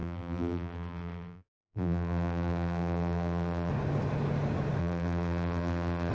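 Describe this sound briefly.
Truck engine running while it slowly tows a large trailer.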